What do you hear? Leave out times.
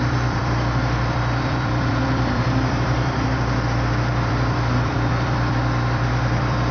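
Wood-Mizer LT40 portable band sawmill running, its engine a steady, unchanging hum as the saw head works a log.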